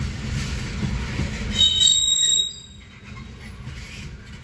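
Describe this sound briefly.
Loaded ethanol tank cars of a freight train rolling slowly past with a steady low rumble.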